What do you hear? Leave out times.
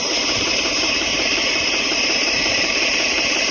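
Tractor's diesel engine running steadily at a constant speed, powering a tractor-mounted crop sprayer.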